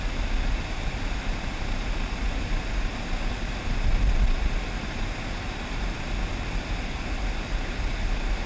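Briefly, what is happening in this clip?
Steady low rumble of a car driving, heard from inside the cabin: road and tyre noise with the engine underneath.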